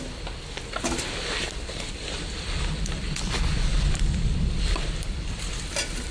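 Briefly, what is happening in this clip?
Steady rain during a thunderstorm.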